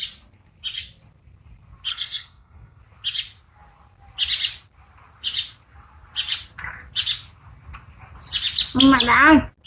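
Baby monkey giving short high squeaks, about one a second. Near the end it lets out a louder, longer cry that wavers in pitch.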